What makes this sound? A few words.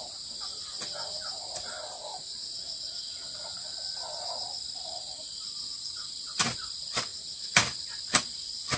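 hoe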